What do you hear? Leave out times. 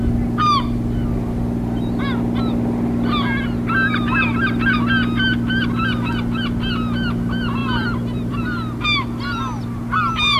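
A flock of birds calling over one another.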